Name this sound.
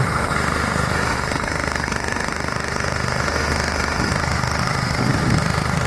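tractor engine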